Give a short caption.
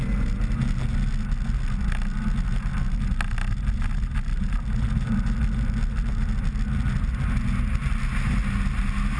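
2000 Subaru Impreza 2.5RS's 2.5-litre flat-four engine running under load as the car drives on ice, with the hiss of studded ice racing tyres on the ice.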